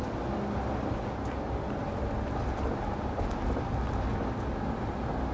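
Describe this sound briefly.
Steady low rumble of road and engine noise inside a moving police patrol car.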